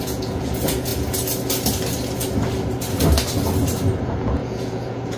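Steady low hum of workshop background, with scattered light clicks, a knock about three seconds in and a short squeak near the end.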